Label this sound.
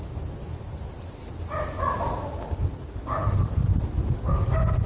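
animal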